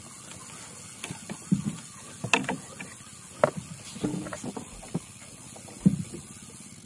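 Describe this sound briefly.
Scattered knocks, thuds and clicks of fishing gear being handled aboard a small wooden boat.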